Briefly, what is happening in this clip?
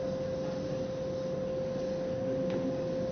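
A CNC machine running with a steady high whine over a constant mechanical hum.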